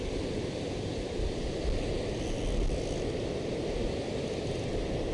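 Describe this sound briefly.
Water pouring over a low-head dam spillway, a loud, steady rushing roar heavy in the low end.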